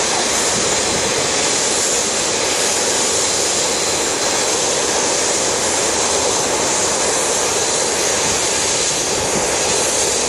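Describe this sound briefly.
Jet engines of an Airbus A340-600 taxiing at low thrust: a loud, steady rush with a thin whine.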